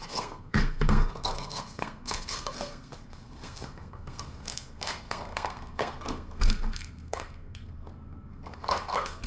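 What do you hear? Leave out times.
Cardboard packaging of a trading-card box being torn and pulled open while cards and hard plastic holders are handled: an irregular run of rips, crinkles and small clicks.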